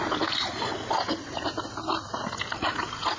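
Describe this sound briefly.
Close-miked eating sounds: steady chewing with many sharp, irregular crunches of crisp food.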